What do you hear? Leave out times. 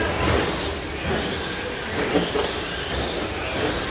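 Radio-controlled short course trucks racing on the track, a steady mix of motor whine and tyre noise with a few louder moments as trucks pass.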